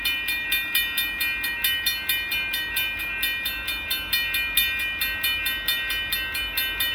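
Railroad crossing warning bells ringing in a fast, even rhythm of several dings a second, the signal that a train is approaching, over a steady low rumble.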